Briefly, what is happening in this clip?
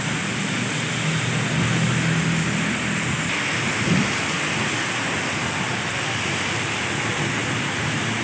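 Heavy tropical rain pouring steadily onto a flooded road and pavement.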